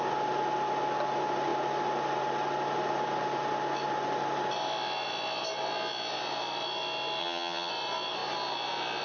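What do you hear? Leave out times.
Porter-Cable disc sander running with a steady whine while a steel bracket is ground against its abrasive disc to round its corners.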